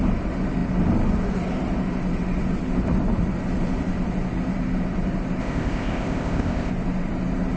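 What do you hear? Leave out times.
Car driving along a road, heard from inside the cabin: a steady low engine hum over even tyre and road noise, with a few brief knocks from bumps in the road.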